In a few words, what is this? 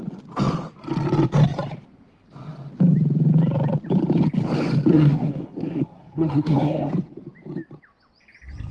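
lion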